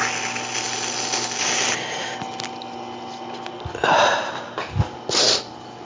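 Low-speed wet whetstone grinder running with a steady motor hum, a small steel extruder gear shaft held against the stone for the first two seconds with a faint scratchy grinding hiss as a protruding part is ground down. Near the end come two short breathy puffs.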